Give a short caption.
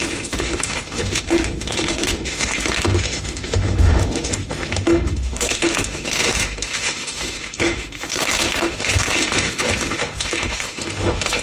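Blocks of gym chalk, dusted with pigment powder, being crushed and crumbled by hand into a pile of broken pieces: irregular crunching and crackling with clinks of hard chalk fragments knocking together.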